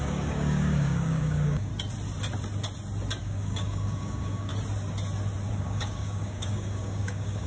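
Metal spatula clanking and scraping against a wok as the cook stir-fries, with a dozen or so sharp clinks at irregular intervals from about a second in, over a steady low hum.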